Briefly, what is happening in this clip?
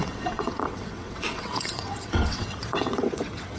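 Young raccoon chewing pomegranate seeds.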